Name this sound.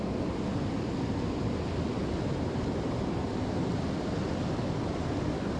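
stream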